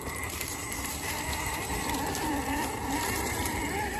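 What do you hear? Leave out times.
Electric motor and gear train of a scale RC crawler truck whining as it drives over rough ground. The first part is mostly scraping and crunching.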